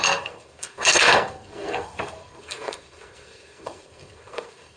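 The bolt of a Barrett 99-1 .50 BMG single-shot rifle being worked by hand: metal sliding and a loud clack about a second in, followed by a few softer clicks and knocks.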